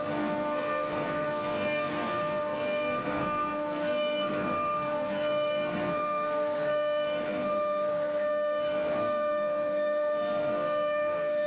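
CNC router's 5 hp automatic-tool-change spindle running at speed and machining an orthotic blank: a loud, steady whine of several pitched tones over a constant hiss.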